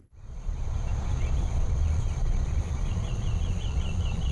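Steady low rumbling noise on the microphone outdoors, with a bird's quick run of about eight high chirps around three seconds in.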